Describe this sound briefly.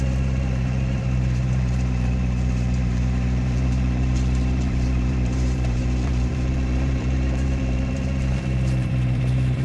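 Honda CB650R's inline-four engine pulling at low speed.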